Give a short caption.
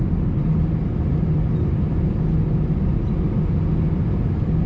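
Steady low drone inside the cabin of an Airbus A320 standing still on the ground at night, with its engines idling and air conditioning running. The hum holds even throughout, with no rise in pitch or level.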